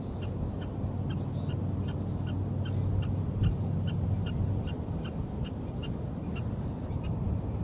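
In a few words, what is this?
prairie dog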